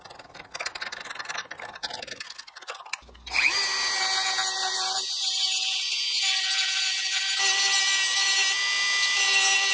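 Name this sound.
power tools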